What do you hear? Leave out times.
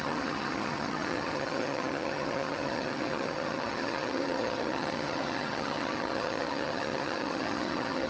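Upright carpet washer running.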